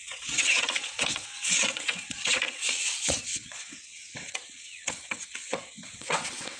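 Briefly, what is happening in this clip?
Split bamboo strips and bamboo poles knocking and clacking as they are handled and laid across each other, a string of irregular sharp clacks with some scraping in between.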